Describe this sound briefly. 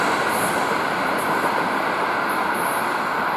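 Freight train of open gondola wagons rolling past on the rails: a steady rumble of wheels on track, with brief high-pitched wheel squeals repeating through the first part.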